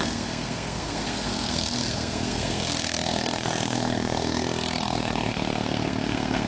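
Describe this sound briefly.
Caterpillar E120 hydraulic excavator running as it swings and digs, with its diesel engine going under load and a hydraulic whine.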